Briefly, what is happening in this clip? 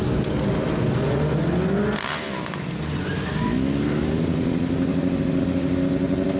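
Yamaha sport bike engine revving, its pitch rising and falling again and again as the throttle is worked to hold wheelies.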